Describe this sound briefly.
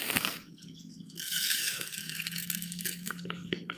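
Close-up rustling and crinkling of a leaf and a plastic-bottle fish trap being handled, with many small scattered clicks and crackles.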